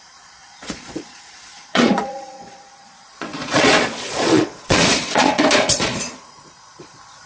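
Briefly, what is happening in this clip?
Irregular wooden knocks and taps of a thin rolling stick against a wooden board as flatbread dough is rolled out and flipped.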